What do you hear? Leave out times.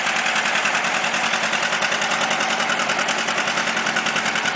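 Classic John Deere two-cylinder tractor engine running steadily under load while pulling a weight-transfer sled.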